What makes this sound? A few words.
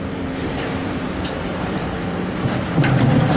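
excavator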